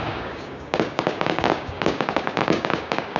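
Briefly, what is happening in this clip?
Aerial fireworks display.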